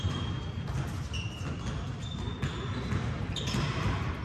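Pickup basketball on a hardwood gym floor: a ball bouncing with a few sharp knocks, and several brief high squeaks of sneakers on the court, in a large echoing hall.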